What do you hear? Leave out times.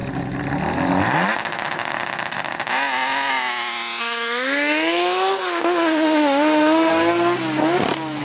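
Drag-racing car engines at full throttle: the pitch climbs in repeated sweeps and drops sharply at each gear change.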